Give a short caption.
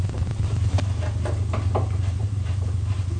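Hand screwdriver driving screws into the pre-drilled holes of a display case's back panel: faint scattered clicks and scratches.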